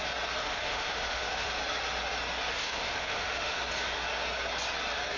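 Steady hiss of background noise, with two faint brief sounds about two and a half and four and a half seconds in.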